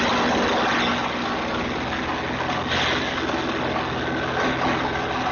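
Small engine-driven garden wood chipper running steadily while conifer branches are fed in. A louder chipping noise surges over the engine at the start and again about two and a half seconds in.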